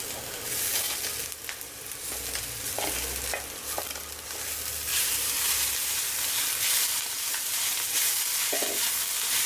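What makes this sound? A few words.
frying food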